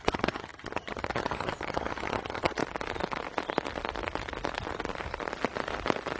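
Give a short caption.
Steady rain falling on grass, puddles and wet ground close to the microphone, a dense haze of small drop ticks.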